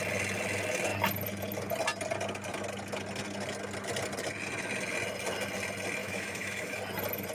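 Bench drill press running steadily, its motor humming as the bit drills holes into a mixer-grinder jar socket. The sound cuts off suddenly just before the end.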